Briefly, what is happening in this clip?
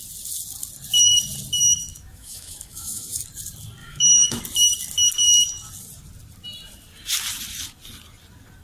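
Dental LED curing light beeping as it is set to cure the composite: short high-pitched beeps in small groups, about eight in all, with soft rustling of handling between.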